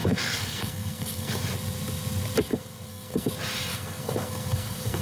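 Scattered sharp clicks of computer keyboard keys and a mouse, several in quick pairs, over a steady low rumble and a faint hum.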